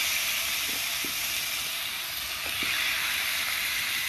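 Two peppered steaks sizzling steadily in hot oil in a frying pan, with a few faint pops of spitting fat.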